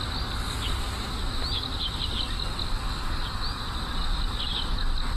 Birds singing, In the side of the road, Sound of insects, Traffic Sound
Hualien County, Taiwan, 9 October 2014, 07:10